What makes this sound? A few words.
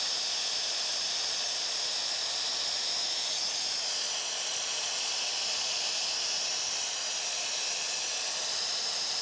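router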